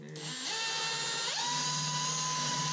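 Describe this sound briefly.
Cordless drill driving a small hole saw into the wall of a plastic bucket.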